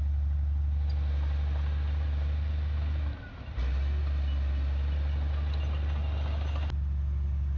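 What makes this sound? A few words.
diesel engine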